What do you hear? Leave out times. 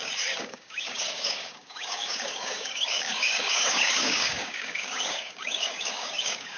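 An Arrma Senton 3S BLX RC short course truck driving hard over wet grass. Its brushless motor and drivetrain whine in surges as the throttle comes on and off, along with tyre noise through the grass.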